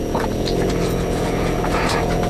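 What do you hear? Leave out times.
Freshly caught whitefish flopping on the ice, giving irregular slaps and knocks, over a steady low hum.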